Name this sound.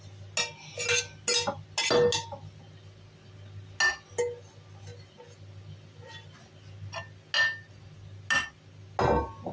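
glass containers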